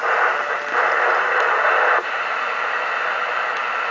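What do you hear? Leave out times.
Receiver static from the speaker of a RadioShack HTX-10 10-meter transceiver.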